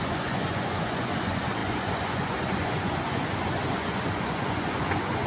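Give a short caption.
Steady rush of a mountain waterfall.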